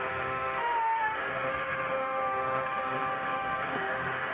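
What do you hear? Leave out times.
Petrol weed-wacker engine of a 48-inch RC boat running steadily at speed, an even high buzz that holds its pitch as the boat planes across the water.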